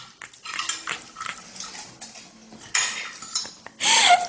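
Tableware sounds: a plate clinking and scraping with small clicks, and a napkin rustling, while a dog eats from a hand. A voice breaks in loudly near the end.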